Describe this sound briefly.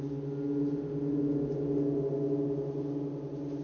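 Large Paiste gongs being played: a sustained, wavering wash of deep overlapping tones that swells several times.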